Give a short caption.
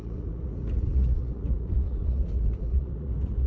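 Low tyre and road rumble inside the cabin of a Tesla electric car driving itself on city streets and slowing down, with a few faint clicks.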